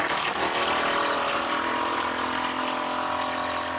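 A steady machine hum, a motor running evenly at one pitch, with two light clicks about half a second in.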